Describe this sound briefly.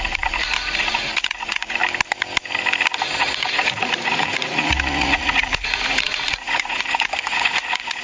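Kawasaki KFX700 ATV's V-twin engine running at speed, its pitch rising and falling as the throttle opens and closes. Frequent short knocks and rattles come from the rough trail.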